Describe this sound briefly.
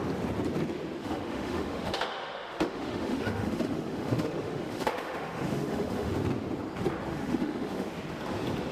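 Skateboard wheels rolling on a wooden bowl, a continuous rumble that swells and fades as the skater carves up and down the walls. Several sharp clacks of the board hitting the deck or coping cut through it.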